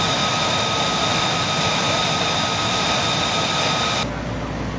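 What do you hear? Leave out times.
Jet engine running steadily: a high turbine whine of several steady tones over a broad hiss.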